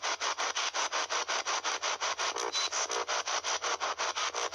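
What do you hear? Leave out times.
Ghost box (spirit box) radio sweeping through stations.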